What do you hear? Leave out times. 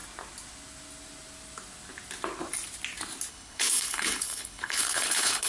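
Plastic packets crinkling as they are squeezed, with a few light clicks and crackles.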